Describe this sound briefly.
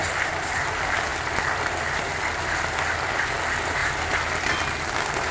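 Onion paste and fenugreek leaves sizzling in hot oil in a kadai: a steady frying hiss with fine crackling.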